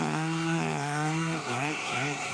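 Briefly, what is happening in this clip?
Two-stroke chainsaw cutting into a tree trunk.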